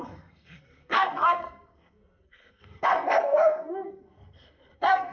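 Dog barking: short, sharp barks in separate bursts with pauses between them, including a quick run of several barks about three seconds in.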